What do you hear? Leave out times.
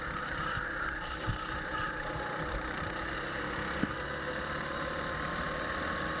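Go-kart engine running at speed, heard from a camera mounted on the kart, under a steady rushing noise.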